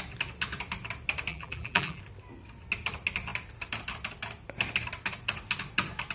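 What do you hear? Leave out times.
Fast touch-typing on a computer keyboard: a quick, uneven stream of key clicks with a couple of brief pauses.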